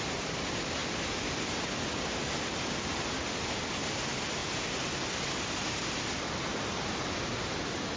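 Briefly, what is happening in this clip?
Merced River whitewater rushing over its rapids: a steady, loud rush of water.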